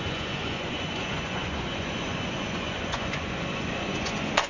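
Steady hiss of airliner cockpit ventilation and avionics cooling fans in an Airbus A321 on the ground, with a faint high whine running through it. Two sharp clicks come near the end.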